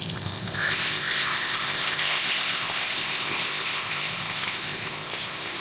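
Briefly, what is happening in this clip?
Masala-coated whole fish shallow-frying in hot oil in a nonstick pan, sizzling steadily.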